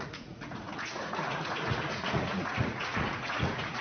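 Wrestling crowd applauding: a few scattered claps at first, then clapping swelling into steady applause about a second in.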